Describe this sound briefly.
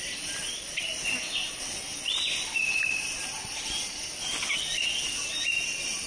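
Birds calling.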